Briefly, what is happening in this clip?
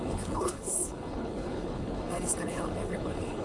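Steady low rumble of a car's engine and tyres heard inside the cabin while driving.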